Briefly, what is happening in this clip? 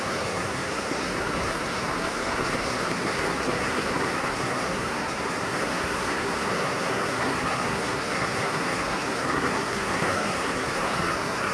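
Fast, rocky mountain river rushing steadily over boulders and through rapids.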